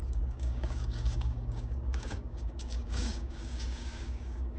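Cardboard mailing tube being handled and a rolled vinyl banner pulled out of it: irregular scraping and rubbing, with a few louder scrapes around the middle.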